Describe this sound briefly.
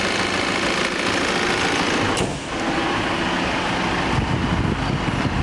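Volvo XC60 running with steady engine and road noise, broken by a few sharp clicks.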